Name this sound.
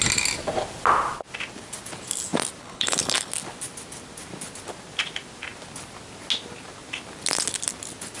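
spray can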